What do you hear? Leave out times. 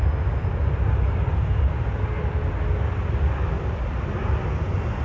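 Steady low rumble of road traffic mixed with the engines of a jet on final approach to land.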